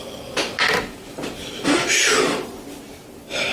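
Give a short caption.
A bottle's screw cap twisted off.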